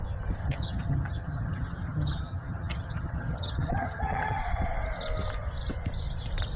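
A rooster crows once, about three and a half seconds in, for about two seconds. Behind it is an outdoor background with a low rumble, a steady high whine and small scattered clicks.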